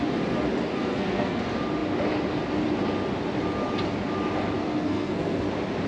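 Steady mechanical rumble of a metro station heard from a running escalator, with faint on-and-off hums over it.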